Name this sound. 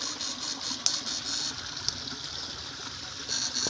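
electrofishing device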